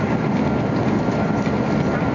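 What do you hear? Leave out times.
An Airbus A330-243's Rolls-Royce Trent 700 turbofan engines heard from inside the cabin behind the wing.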